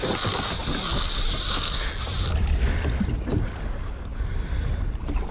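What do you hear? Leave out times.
Wind buffeting the action camera's microphone on an open boat at sea, a steady low rumble with a few knocks.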